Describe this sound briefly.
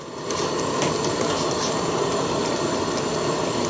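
Steady rushing hiss of a gas burner under a simmering pot of curry.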